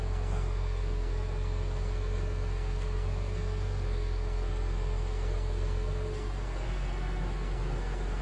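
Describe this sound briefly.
Tractor engine idling steadily, with a steady whine over it.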